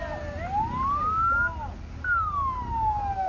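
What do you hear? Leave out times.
Ambulance siren wailing.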